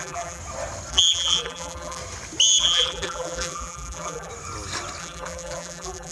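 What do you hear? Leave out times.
A yellow Labrador retriever jumps off the bank into a pond with a big splash.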